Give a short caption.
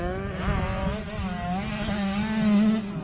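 Motocross dirt bike engines revving on the track, the pitch climbing and dropping again and again as the riders work the throttle through jumps and corners, at times with more than one bike heard at once.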